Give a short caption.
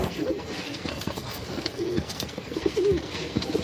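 Kasid racing pigeons (domestic pigeons) cooing softly.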